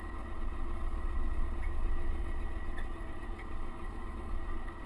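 M35A2 2½-ton military truck's turbocharged multifuel inline-six diesel running steadily, with a faint tick repeating a little under twice a second.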